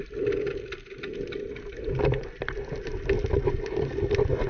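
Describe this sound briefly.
Underwater sound heard through a submerged camera in the sea: muffled water sloshing and gurgling.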